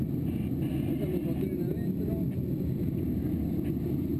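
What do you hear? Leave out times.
Air rushing over a glider's canopy in flight, heard inside the cockpit as a steady low rush.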